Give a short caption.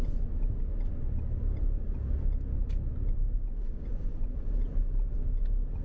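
A car driving along, with a steady low rumble of engine and road noise.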